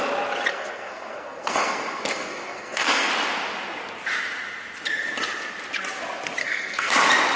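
Badminton racquets striking a shuttlecock during a rally: a few sharp hits, the loudest about two and a half seconds in and another near the end, each echoing briefly in a large hall.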